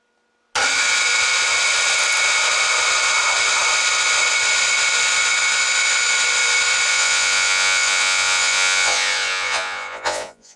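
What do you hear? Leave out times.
Nardini Mascote metal lathe's headstock running, with a steady whine of several fixed pitches.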